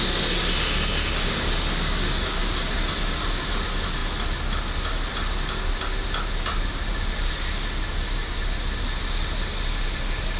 Traffic violation, Traffic sound, Driving between the police and the dispute, Bird call